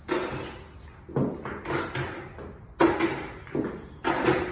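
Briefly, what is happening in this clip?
Pool balls clacking against each other and against a clear plastic container as they are dropped in a few at a time: a run of about ten sharp, irregular knocks.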